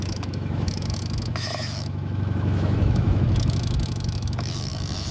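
Sportfishing boat's engine humming steadily. Wind and water hiss over it in gusts that cut in and out.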